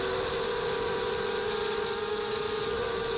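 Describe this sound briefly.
Small racing quadcopter's brushless motors (RCTimer 2300kV, 5x4 props) running at flight throttle, heard close up from the onboard camera: a steady high motor-and-prop whine over a hiss of wind and prop wash.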